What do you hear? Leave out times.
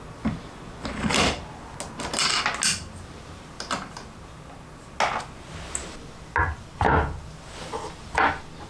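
Wooden push block being handled and fitted together on a table-saw workbench: irregular wooden knocks and clicks.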